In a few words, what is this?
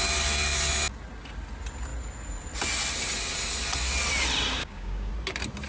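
cordless drill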